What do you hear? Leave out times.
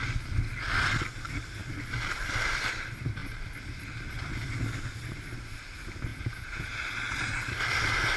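Skis sliding and scraping over groomed snow on a downhill run, with a steady low wind rumble on the camera's microphone.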